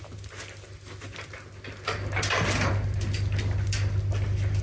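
Footsteps and scuffing over snowy, straw-covered farmyard ground, with a loud scrape about two and a half seconds in. A steady low hum comes in a little before it and continues.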